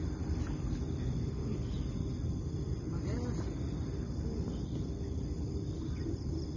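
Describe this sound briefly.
Outdoor ambience.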